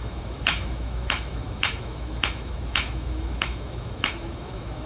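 Bubbles of a small red, white and blue pineapple pop-it fidget toy pressed one after another: seven sharp pops a little over half a second apart. The silicone bubbles are stiff and very hard to push.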